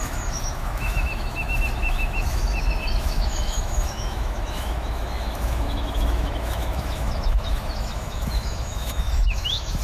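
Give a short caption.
Small birds chirping and singing in the trees, short calls and trills scattered throughout, over a steady low rumble.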